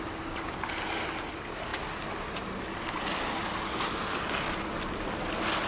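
Commuter ferry underway: a steady engine drone with a low hum and water rushing past the hull, with wind on the microphone.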